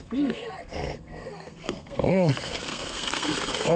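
A person's voice: soft muttering, then two drawn-out voiced sounds, one about two seconds in and a louder falling one at the end, over a steady hiss that starts about two seconds in.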